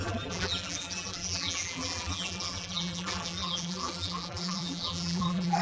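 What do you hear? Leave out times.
Many birds chirping and twittering in short, quick falling notes, over a steady low hum.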